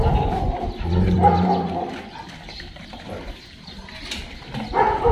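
Dog vocalizing with pitched calls, in the first two seconds and again near the end.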